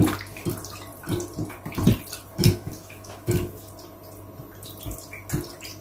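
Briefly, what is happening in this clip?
A hand squishing raw chicken pieces through a thick yogurt marinade in a glass bowl.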